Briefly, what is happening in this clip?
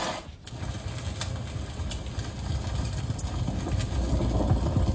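Recorded nature soundscapes from a 2022 Genesis G70's built-in Sounds of Nature feature, heard through the car's speakers inside the cabin.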